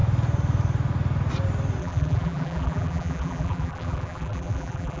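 A motor vehicle's engine running with a low, pulsing rumble that slowly fades away. A faint high whine dips and rises in pitch every second or two.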